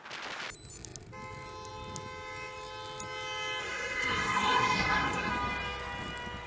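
A car horn held steady for about five seconds as the car comes up behind cyclists and passes them, its pitch dropping slightly as it goes by. Under it is the rising rumble of the car's engine and tyres on the road.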